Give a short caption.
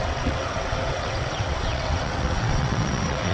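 Single-engine propeller plane's engine running on its takeoff roll.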